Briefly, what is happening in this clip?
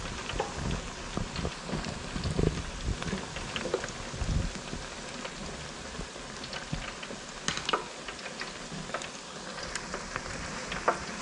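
Flour-battered chicken wings deep-frying in hot oil: a steady sizzle with scattered pops and crackles.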